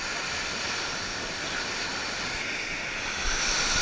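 Ocean surf: a wave rolling in and breaking over a waterproof action camera held at water level, a steady rushing wash that builds and turns much louder and heavier in the last second as the whitewater reaches the camera.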